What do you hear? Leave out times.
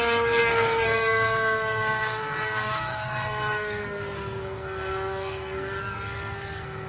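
Radio-controlled model airplane's motor and propeller droning as it flies overhead.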